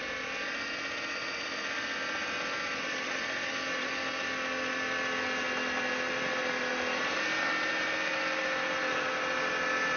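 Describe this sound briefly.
A 3D-printed remote-control miniature snow blower running through snow, its motors giving a steady whine made of several tones whose pitch shifts a little now and then. It grows steadily louder as the machine comes closer.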